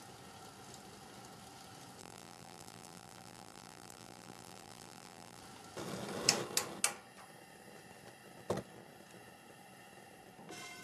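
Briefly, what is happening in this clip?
A pot of rice steaming with a steady hiss and hum.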